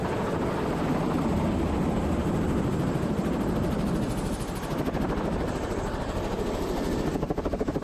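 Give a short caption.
Tour helicopter running on the ground with its rotor turning. A low steady hum and a thin whine are heard first from inside the cabin.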